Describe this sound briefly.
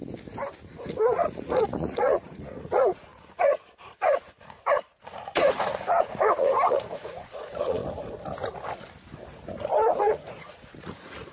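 Hunting dogs barking in rapid bursts of repeated barks and yips, baying at wild boar.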